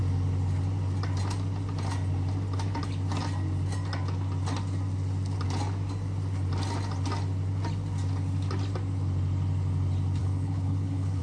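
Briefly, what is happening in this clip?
Hyundai R30Z-9AK mini excavator's diesel engine running steadily while it digs, with sharp metallic clinks and knocks scattered throughout as the bucket works the soil.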